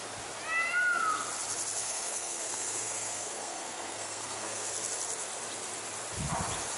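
A kite (Milvus) giving one mewing whistled call that rises and then falls in pitch, about a second in, over a faint steady high hiss.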